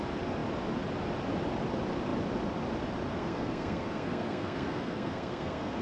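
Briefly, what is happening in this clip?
Car driving along a narrow country lane: steady tyre and road rumble with a low, even engine hum.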